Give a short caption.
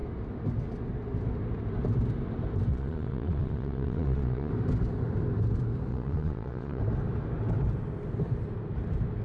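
Steady low rumble of a car driving, heard from inside its cabin: tyre and engine noise on the road.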